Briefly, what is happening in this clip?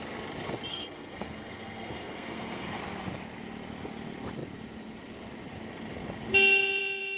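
Wind and road noise from riding a motorcycle through traffic.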